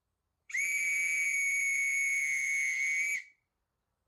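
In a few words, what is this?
whistle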